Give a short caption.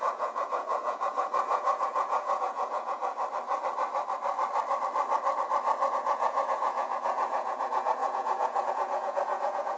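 On30 model steam locomotive's sound system playing a steady engine sound with a fast, even beat.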